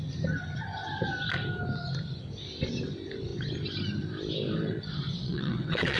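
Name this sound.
bird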